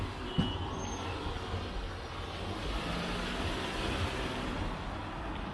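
Street traffic: engine rumble and tyre noise, swelling as a vehicle passes near the middle, with a single sharp click about half a second in.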